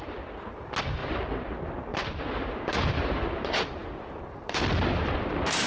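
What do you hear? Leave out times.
A battery of muzzle-loading field cannons firing one after another.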